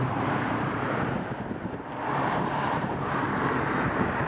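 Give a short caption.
Road traffic and car engines running, a steady engine hum under traffic noise.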